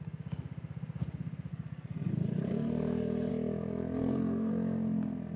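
Scooter engine idling with an even, rapid putter, then opening up about two seconds in as the scooter pulls away, louder and rising in pitch before easing slightly near the end.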